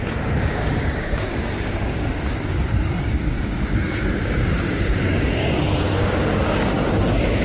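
A vehicle passing over a steady low outdoor rumble. Its noise swells from about five seconds in and eases off near the end.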